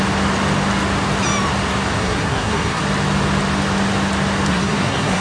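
A kitten gives one short, high mew about a second in, over a steady low hum.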